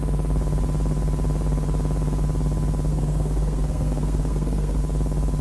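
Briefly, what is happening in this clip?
Steady electrical hum with a thin high tone above it, unchanging: the noise of a silent film's transfer, with no recorded sound of its own.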